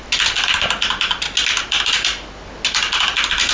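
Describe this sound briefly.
Typing on a computer keyboard.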